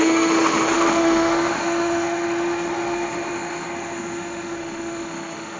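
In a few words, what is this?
motor scooter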